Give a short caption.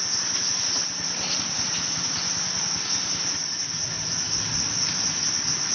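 Steady high-pitched drone of forest insects, with faint light clicks and knocks of thin wooden sticks being handled.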